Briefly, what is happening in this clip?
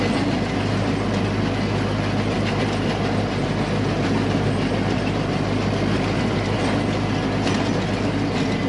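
Rakovica 60 tractor's diesel engine running steadily under load, driving a PTO-powered rotary tiller that churns through the soil; an even, unbroken drone with the tiller's rattle mixed in.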